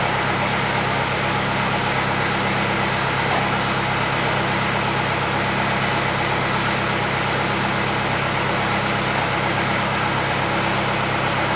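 Tractor engine idling steadily, a low even hum, while its loader is used to lift a heavy sawmill head off a trailer. Shortly before the end the hum changes and its deepest part drops away.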